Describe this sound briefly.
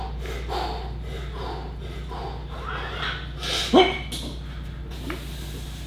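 A man's sharp, loud breaths and exhales during a set of heavy barbell squats, coming several times.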